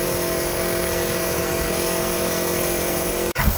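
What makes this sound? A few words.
spray gun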